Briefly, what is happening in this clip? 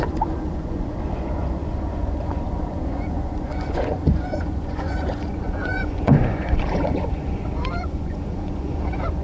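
Knocks and thumps inside an aluminium fishing boat while a hooked channel catfish is being landed, two of them sharp and loud.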